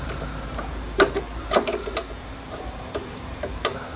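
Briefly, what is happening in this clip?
Scattered sharp clicks and light knocks of a screwdriver working the Phillips screws of a stock fuel pressure regulator on the back of a fuel rail.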